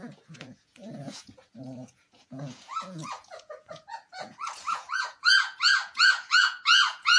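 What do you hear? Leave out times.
Three-week-old puppies playing.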